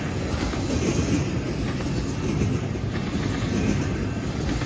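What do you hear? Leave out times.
Double-stack container well cars of an intermodal freight train rolling past steadily, their wheels running over the rails.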